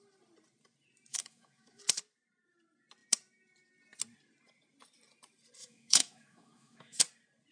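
About six sharp clicks and taps, a second or so apart, from fingers working the plastic pull-tab flaps out of a 27-inch iMac's memory slots.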